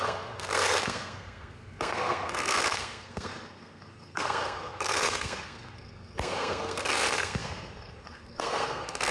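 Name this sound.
fireworks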